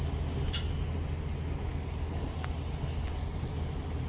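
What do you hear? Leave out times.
Steady low rumble of a moving vehicle heard from inside.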